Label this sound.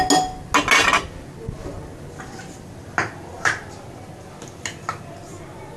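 butter sizzling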